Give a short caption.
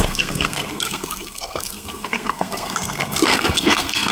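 Several people eating: slurping soup from spoons and chewing, with spoons and chopsticks clicking against ceramic bowls and plates in many short, irregular taps.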